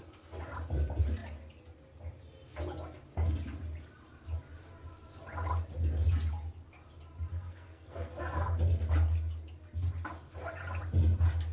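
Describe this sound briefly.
Rubber cup plunger pumped repeatedly over a blocked kitchen sink drain in standing water.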